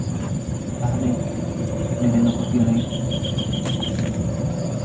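Crickets and other insects chirping: a steady high-pitched trill, with a quick run of about eight chirps about three seconds in.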